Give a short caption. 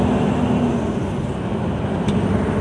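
Scania 164L 580's 16-litre V8 diesel running, heard from inside the cab on a descent.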